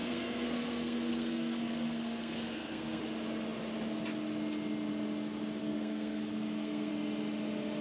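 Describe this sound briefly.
Diesel engine of a compact tracked excavator running steadily under way, its hum shifting slightly in pitch a few times as it works.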